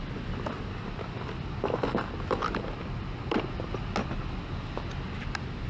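Handling noise: a handful of short, sharp clicks and knocks, irregularly spaced and bunched in the middle, as fishing gear is handled, over a steady low rumble.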